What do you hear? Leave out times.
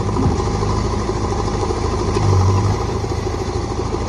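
Diesel engines of a JCB 3DX backhoe loader and a tractor running together, with the backhoe's engine note growing deeper and stronger for a few stretches as it works its loader. A few short sharp knocks are heard.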